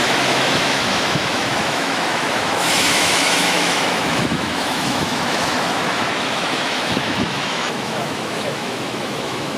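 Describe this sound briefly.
Steady wash of outdoor noise beside a railway junction: distant traffic and trains, with wind on the microphone.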